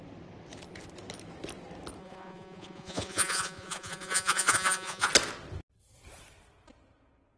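Handling of a leather wallet on a granite countertop, with small hard items clattering and clinking against the stone for about two and a half seconds. The clatter stops abruptly a little before six seconds in.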